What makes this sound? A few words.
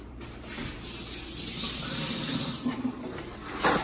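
water tap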